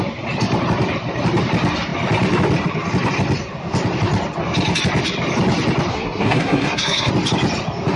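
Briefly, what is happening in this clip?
Diesel-hauled Indian Railways express train passing close by at speed: a loud rush of wheels and coaches with a rapid clatter of wheels over the rails.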